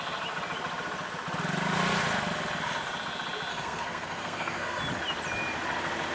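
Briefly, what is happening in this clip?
Outdoor roadside ambience with short bird chirps over a steady background.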